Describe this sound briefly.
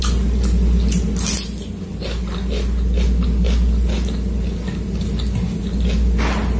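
Close-miked eating: wet chewing and mouth sounds with many short clicks and squishes as curry-soaked rice is mixed by hand and chewed. A steady low hum runs underneath.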